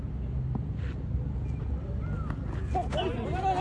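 Open-air ambience with faint distant voices. About three seconds in, players start shouting.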